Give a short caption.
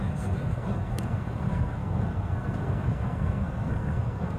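Steady low rumble of engine and road noise heard inside a moving van's cabin, with a few faint clicks.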